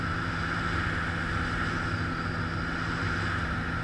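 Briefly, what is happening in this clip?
Yamaha jet ski engine running at a steady pitch as the craft moves along calm water, with a steady hiss of water and wind over it.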